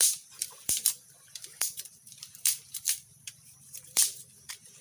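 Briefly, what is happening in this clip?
Dry driftwood sticks being snapped by hand for firewood: about ten sharp cracks at uneven spacing.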